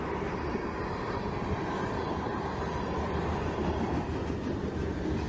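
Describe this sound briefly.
Freight cars of a passing CSX train (tank cars, boxcars and hoppers) rolling by at close range: a loud, steady rumble of steel wheels on the rails.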